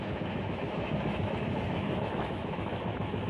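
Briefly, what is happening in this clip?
Indian Railways passenger train running along the track: steady noise of the coaches' wheels on the rails, loud and close, heard from an open coach window.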